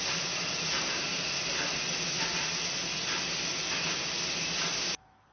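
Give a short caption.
Steam hissing steadily from the Pt47 steam locomotive.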